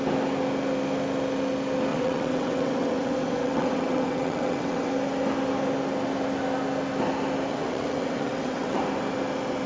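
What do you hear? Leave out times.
Heavy-duty lathe running as it turns a large steel pipe: a steady machine hum with a couple of held tones.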